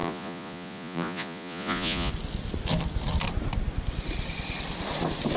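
Handling noise in an inflatable fishing boat: several sharp knocks and clicks, with a low rumble setting in about one and a half seconds in.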